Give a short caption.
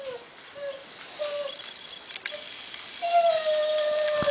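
Siberian husky howling and whining, set off by hearing a familiar child's voice from a computer. A few short whines come first.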